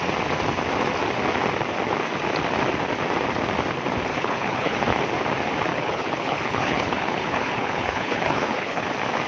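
Heavy rain falling steadily on a paved lane and on standing floodwater, an even, unbroken hiss of drops striking the wet ground and water.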